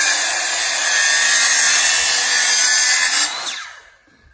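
Corded circular saw running loud and steady as it cuts into a log along marked lines, making the kerf cuts for a square notch. About three and a half seconds in it is lifted out and the blade spins down with a falling whine.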